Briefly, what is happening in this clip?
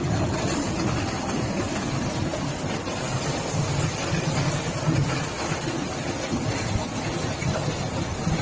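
Stainless-steel tripe washing machine running, a steady mechanical rumble from its drum as the tripe is tumbled inside.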